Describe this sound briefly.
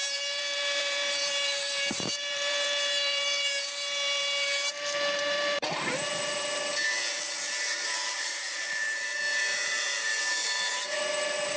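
Hitachi combination jointer-thickness planer running with a steady high whine while its cutterhead planes boards.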